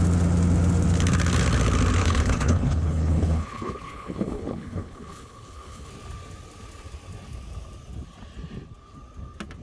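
Tractor-driven Seppi stone crusher running under load with a loud, steady low drone. About three and a half seconds in it cuts off, leaving a much quieter background with a faint steady high whine.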